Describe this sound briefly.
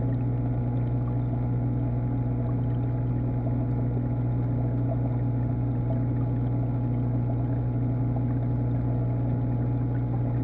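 Steady low hum of a marine aquarium's water pump, heard underwater through the camera's waterproof housing.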